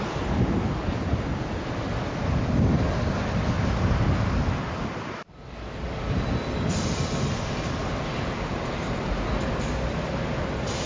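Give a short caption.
Scania truck on the move.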